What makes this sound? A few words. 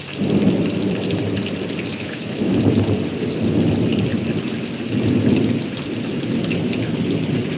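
thunder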